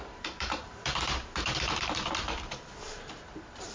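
Computer keyboard being typed on in short, quick runs of keystrokes, the strokes growing sparser in the last second or so.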